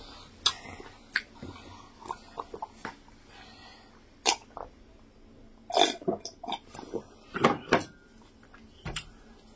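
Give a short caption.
Close-up mouth sounds of eating yam fufu and egusi soup by hand: lip smacks, chewing and sharp wet clicks, with a sip from a mug.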